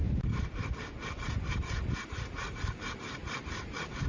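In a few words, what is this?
hand saw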